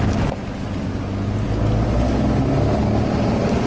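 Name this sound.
engine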